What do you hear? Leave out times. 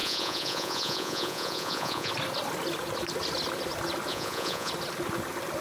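Shallow river water trickling and babbling steadily over the shallows, with many quick high flickers of sound through it.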